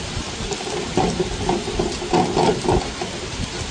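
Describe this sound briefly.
Wind gusting against the microphone outdoors, an uneven low rumble with scattered crackles and rustles.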